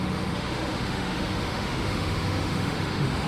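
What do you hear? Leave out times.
A motor vehicle engine running steadily.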